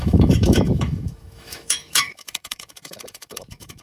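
Ratchet spanner working a 10 mm nut on a car's exhaust clamp: two sharp metallic clinks about two seconds in, then a fast run of faint ratchet clicks. A low rumble fills the first second.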